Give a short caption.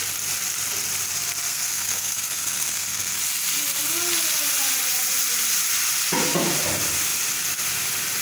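Vegetables and fried cubes sizzling in a stainless steel pot over a gas burner, a steady frying hiss.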